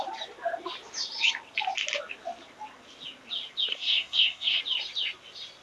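Cat licking its paw, faint rhythmic rasps of the tongue at about three strokes a second.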